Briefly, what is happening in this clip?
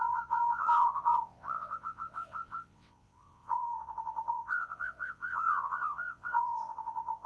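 Local zebra dove (perkutut) singing: phrase after phrase of rapid trilled cooing, many ending on lower notes, with short pauses between phrases.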